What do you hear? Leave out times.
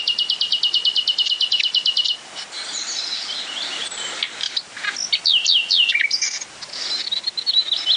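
Songbirds singing in the trees: a busy mix of sweeping chirps and fast trills.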